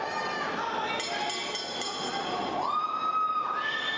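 Crowd of spectators shouting and cheering, many voices calling out at once, with one long held shout about three seconds in.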